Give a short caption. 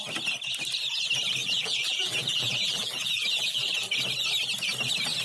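A brood of young chicks peeping without pause, a dense high-pitched chorus from many birds feeding together, with scattered faint ticks.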